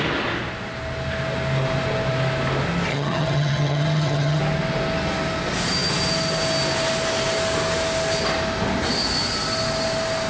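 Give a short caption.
Honda VFR800 Interceptor V4 engine idling steadily through an Arrow slip-on exhaust, with a constant whine over the low idle hum.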